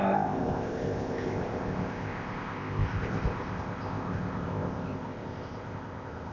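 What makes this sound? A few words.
road traffic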